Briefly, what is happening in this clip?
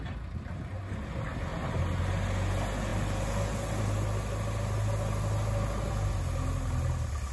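JCB 3DX backhoe loader's diesel engine running and revving under load as the front loader bucket works a pile of gravel, the engine rising and falling with the work.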